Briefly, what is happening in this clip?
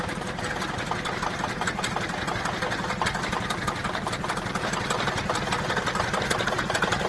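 Witte single-cylinder diesel stationary engine running steadily with a rapid, even knocking beat.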